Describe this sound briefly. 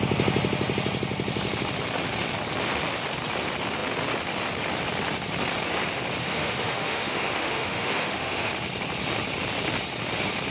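Engine-driven circular sawmill running, its large toothed blade ripping coconut-wood timber over a steady engine drone.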